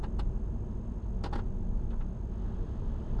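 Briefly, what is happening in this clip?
Steady low rumble of a car driving along, with engine and road noise heard from inside the cabin.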